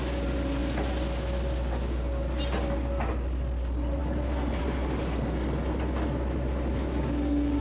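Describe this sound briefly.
Hitachi excavator's diesel engine and hydraulics running steadily as the bucket digs and lifts mud out of a ditch.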